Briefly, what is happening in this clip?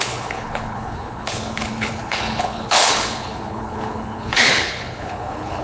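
Plastic headlight mask of a KTM dirt bike being worked loose by hand, its zip ties being snipped: a few sharp clicks and snaps.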